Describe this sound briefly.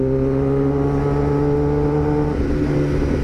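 Sport motorcycle engine pulling steadily in gear, its pitch rising slowly.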